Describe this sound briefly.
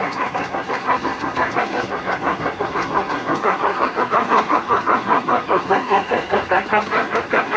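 Steam-locomotive chuffing played by the DCC sound decoder in a Hornby 9F model locomotive through its small tender speaker.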